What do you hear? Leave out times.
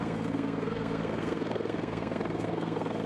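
Finnish Border Guard rescue helicopter hovering low, rotor and engines running steadily.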